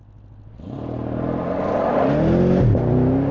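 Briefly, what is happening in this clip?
Bentley Flying Spur's twin-turbo V8 accelerating.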